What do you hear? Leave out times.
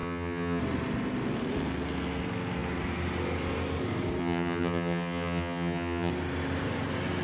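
John Deere LA105 riding lawn mower running steadily with its blades engaged (PTO on), spinning under the deck while a garden hose feeds water through the deck-wash port to loosen caked wet grass.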